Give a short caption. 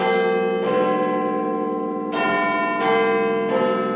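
Church bells striking a chime: eight strokes in two groups of four, each stroke left ringing and the sound dying away after the last one.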